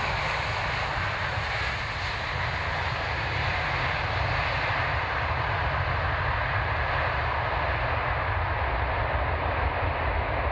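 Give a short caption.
Boeing 747-400 four-engine jetliner landing. The engine whine grows louder as it approaches.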